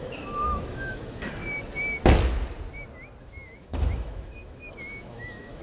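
Sports hall ambience: repeated short, wavering high chirps at a steady pitch. A single sharp bang with a hall echo about one and a half seconds in is the loudest sound, and a duller thump follows about three and a half seconds in.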